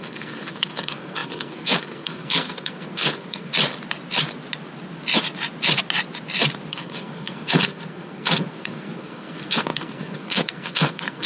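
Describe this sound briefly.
Knife spine scraped again and again down a ferro rod (fire steel), throwing sparks into dry tinder to light a campfire.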